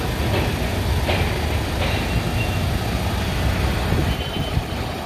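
Steady low mechanical rumble with a rushing noise from an automated window-cleaning rig working its brush drums and water spray over glass, with a few faint knocks.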